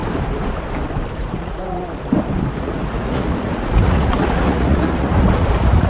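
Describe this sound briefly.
Wind buffeting the microphone over the wash of sea waves.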